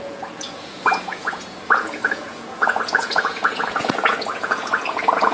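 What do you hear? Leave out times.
Bubbles blown through a drinking straw into a cat's water bowl.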